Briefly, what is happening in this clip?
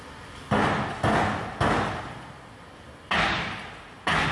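Six loud, sharp blows, each trailing off in an echo: firefighters striking the burnt-out car.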